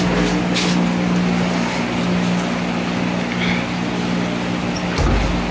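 Steady low electrical hum from a running household appliance, with a single thump about five seconds in.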